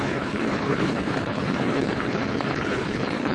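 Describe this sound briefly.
Motorcycle at highway speed, about 100 km/h: steady wind rush over the microphone with the engine running underneath.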